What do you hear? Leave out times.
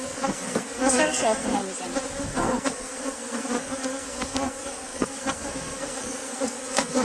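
A mass of honeybees buzzing around an open hive: a dense, steady hum with scattered small clicks.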